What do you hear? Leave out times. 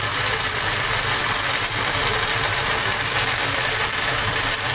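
Steady sizzling of semolina batter in hot oil on a non-stick tawa over a full gas flame, as a ladle spreads the batter.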